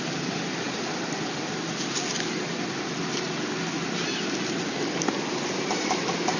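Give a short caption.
A steady low mechanical hum, with a few faint clicks and rustles.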